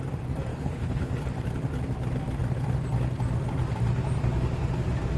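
Car engines running steadily as slow-moving cars roll past in a queue, the nearest a late-model Ford Mustang; a continuous low engine note.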